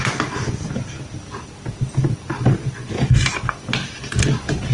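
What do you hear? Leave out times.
A sheet of paper rustling and crinkling as it is folded and creased by hand, in irregular bursts of soft crackles and sharp clicks with short pauses.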